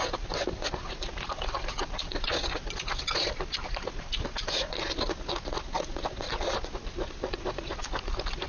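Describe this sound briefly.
Close-up eating sounds: chewing and mouth smacking, with chopsticks scraping and clicking against the ceramic bowl as rice is pushed into the mouth.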